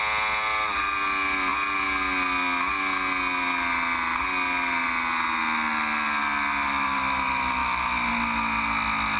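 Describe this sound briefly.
Ducati Panigale V4's V4 engine on a track lap.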